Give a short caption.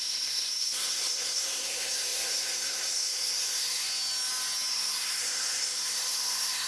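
CNC router spindle whining steadily as the bit cuts, with a gritty cutting noise under the whine.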